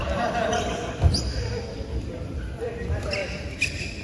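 Badminton doubles play in a sports hall between rallies: indistinct voices, a heavy thud about a second in, a short rising squeak just after it, and a sharp smack near the end.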